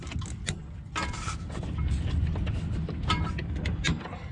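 A few sharp clicks of side cutters snipping through the old fridge's wiring leads, with rattling and rustling from hands working among the cables. A steady low rumble runs underneath.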